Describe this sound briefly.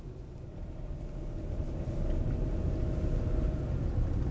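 Car driving on a snow-covered road, heard from inside the cabin.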